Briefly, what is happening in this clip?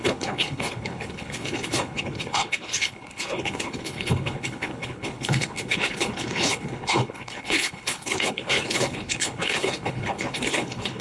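Close-up eating sounds of a pork trotter: meat tearing, chewing and many small wet clicks and smacks.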